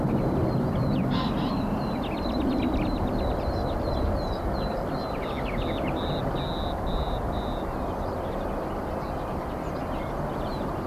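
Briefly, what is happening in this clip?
Small birds chirping and trilling on and off over a steady low rumble.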